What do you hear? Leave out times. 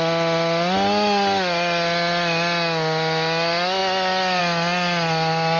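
Stihl 500i fuel-injected two-stroke chainsaw running at full throttle, cutting through a large white oak log, its engine pitch rising briefly several times.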